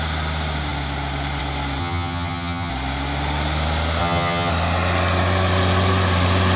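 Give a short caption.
Case IH Puma 155 tractor's six-cylinder diesel engine running under load while pulling a reversible plough through the soil.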